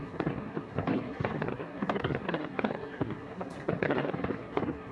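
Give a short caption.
Fireworks display: many shells bursting in quick succession, with overlapping bangs following one another without a break.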